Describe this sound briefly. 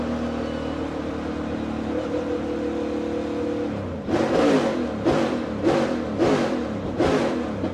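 NASCAR Cup car's V8 heard from inside the cockpit, running at part throttle on the lap after the checkered flag, its pitch drifting slowly.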